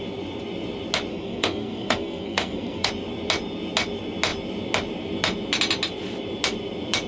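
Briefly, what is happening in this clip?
Hand hammer forging hot leaf-spring steel on a chain-wrapped anvil.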